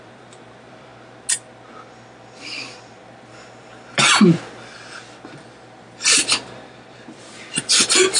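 A person coughing and exhaling in short, breathy bursts: a loud one about three and a half seconds in, two more a couple of seconds later and a quick cluster near the end. There is a single sharp click about a second in.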